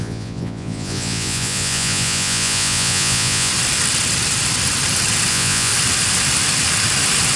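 Rainstick filled with mung bean seeds, tipped so the seeds trickle down through the tube. A steady rushing hiss like rain or running water comes in about half a second in and carries on as one long, even roll.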